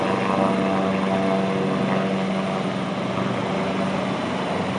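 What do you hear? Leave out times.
Air ambulance helicopter lifting off and climbing away.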